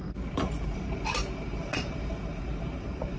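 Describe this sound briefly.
Hands preparing espresso with a Flair Pro 2 manual lever espresso maker: a string of sharp clicks and knocks as its stainless-steel parts and cup are handled and set down.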